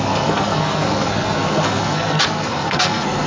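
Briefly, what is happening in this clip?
Cabin sound of a 1988 Isuzu Trooper driving on wet pavement: a steady engine hum with road and tyre noise.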